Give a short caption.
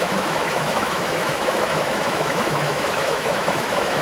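Small rocky creek rushing and splashing over stones and little cascades.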